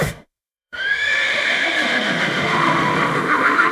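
A long, high, horse-like whinny starting about a second in: it holds one pitch, then wavers and drops with a shaky trembling pitch near the end.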